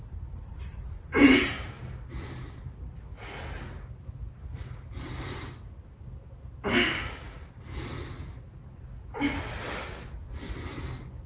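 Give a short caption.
A man's heavy breathing while working a kettlebell.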